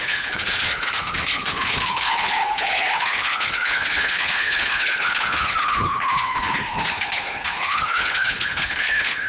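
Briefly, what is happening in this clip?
Emergency vehicle siren wailing.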